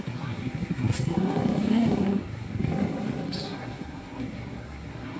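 A motor vehicle engine passing close by on a busy street, building to its loudest about one and a half seconds in and then fading, over street voices.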